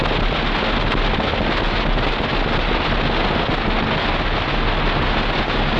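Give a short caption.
Steady in-cabin driving noise from a 2000 Toyota 4Runner cruising: an even hiss of road and wind noise over the faint low drone of its engine through a Flowmaster Super 40 exhaust.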